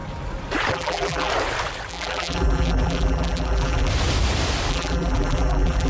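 Moving water: a sudden splashing rush just under a second in, then from a couple of seconds in a steady rush of water with a deep rumble underneath.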